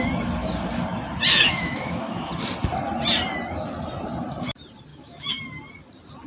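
A handful of short, high-pitched animal calls, a second or two apart, over faint outdoor background; the background drops off suddenly about three-quarters of the way through.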